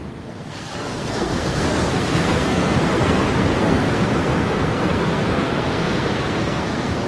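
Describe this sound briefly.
Ocean surf on a beach.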